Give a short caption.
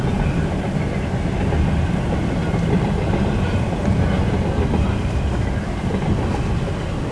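Freight train cars rolling past at steady speed: a continuous rumble of steel wheels on rail that stays even throughout.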